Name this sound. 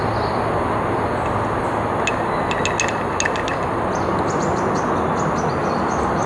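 pouring drink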